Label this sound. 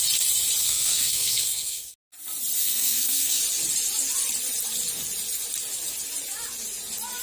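sizzling fat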